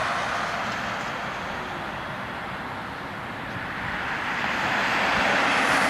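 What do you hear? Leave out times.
The GE90 turbofans of a Boeing 777-200LR running at taxi power make a steady jet rush.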